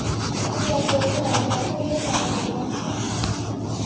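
Whiteboard eraser rubbing back and forth across a whiteboard: a quick run of short wiping strokes, then a few longer sweeps in the second half.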